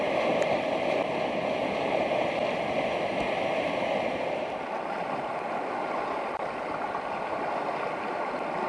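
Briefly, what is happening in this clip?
Whitewater rushing through a rocky river rapid.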